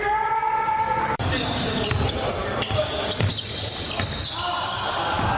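Basketball bouncing on a gym floor during live play, with players' voices and calls echoing around the hall; one held call lasts about a second near the start.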